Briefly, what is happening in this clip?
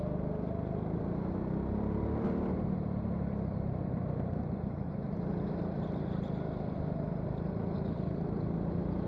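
Go-kart engine heard from onboard the kart, its note rising and falling as the throttle opens and closes through the corners, with other karts running alongside.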